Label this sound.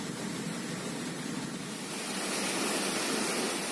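waterfall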